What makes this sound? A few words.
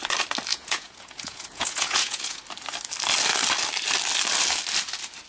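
shrink wrap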